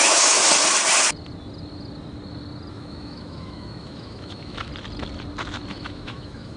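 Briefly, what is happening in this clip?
Diwali rockets launching en masse from a bucket: a dense, continuous hissing of many rocket motors, peppered with sharp pops and cracks.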